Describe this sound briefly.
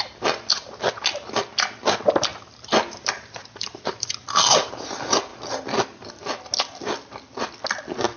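Close-miked eating by hand of mutton curry with rice: steady chewing with many short wet mouth clicks and smacks, and a few louder crunchy bites.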